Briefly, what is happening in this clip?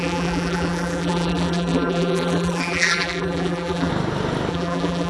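Go-kart engine heard from on board, its pitch rising and falling as the driver accelerates and lifts through the corners.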